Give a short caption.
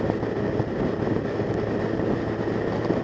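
Motorcycle engine running steadily at cruising speed, heard from a camera mounted on the moving bike, with wind and road rush over the microphone.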